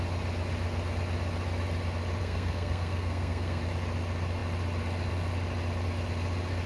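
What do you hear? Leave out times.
The engine of a sand-unloading dredge pump running steadily with a low, constant hum, under the hiss and gush of water jets washing sand and slurry pouring off the barge.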